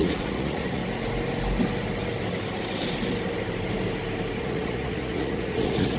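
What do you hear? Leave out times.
Truck with a self-loading platform running steadily during container unloading, with a steady whine over the engine.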